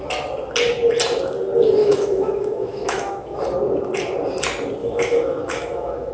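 A run of sharp snapping clicks, about two a second at uneven spacing, over a faint steady hum.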